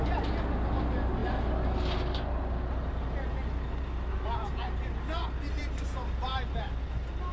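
Semi truck's diesel engine idling, a steady low drone, with people talking over it partway through.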